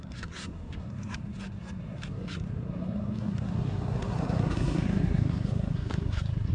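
A motor engine drones past, building to its loudest about five seconds in and then fading away. Light sharp clicks and taps are scattered through it.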